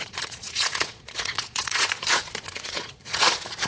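A trading-card pack's wrapper being torn open and crinkled by hand as the cards are pulled out: an irregular crackly rustle with many small snaps, loudest about three and a half seconds in.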